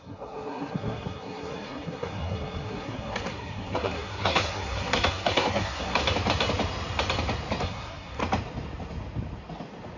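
JR Shikoku 2700 series diesel limited-express train passing close by. Its engine drone and rolling noise build up, then a run of clacks as the wheels cross rail joints through the middle, and the sound fades as the train moves away.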